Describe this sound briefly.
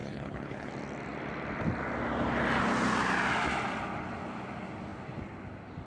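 Motor vehicles passing on a highway.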